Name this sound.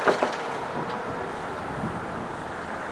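crossing bell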